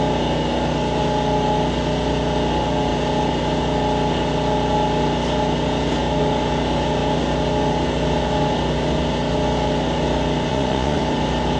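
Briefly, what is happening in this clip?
A steady mechanical hum.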